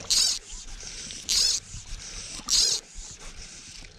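Fly reel's click-pawl drag buzzing in three short bursts, about a second apart, as fly line is stripped off the reel by hand to lengthen the cast.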